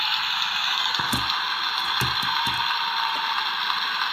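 A steady, even hiss, with a few faint soft knocks as small plush toys are handled on a table.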